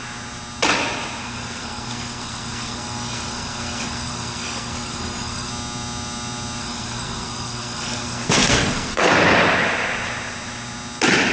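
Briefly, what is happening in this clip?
Fastpitch softball pitches.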